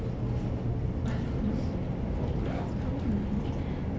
University of Colorado Boulder, Regent Drive, Boulder, CO, USA - UMC Computer Lab
4 February 2013, 14:00